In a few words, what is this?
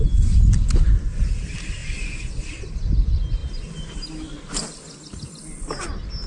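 wind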